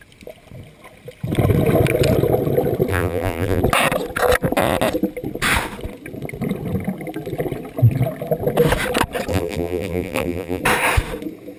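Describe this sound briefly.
Water churning and bubbling, picked up by a GoPro camera in its waterproof housing underwater.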